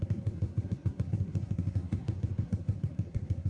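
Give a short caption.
Yamaha Vega motorcycle's four-stroke single-cylinder engine, just started, running loudly through an aftermarket exhaust on a mix of RON 98 Pertamax Turbo and RON 90 Pertalite petrol. It idles steadily.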